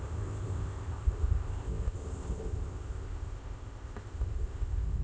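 Moving car heard from inside the cabin: wind buffeting the microphone, a heavy low rumble that swells and eases, over the road noise of new Vercelli Strada 1 all-season tyres, which are quiet.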